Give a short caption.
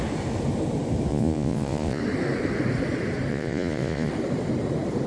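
Black Sea surf breaking and washing up a sandy beach.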